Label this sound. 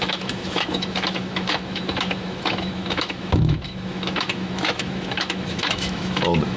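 car jack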